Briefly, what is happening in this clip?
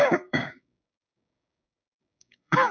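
A man clearing his throat.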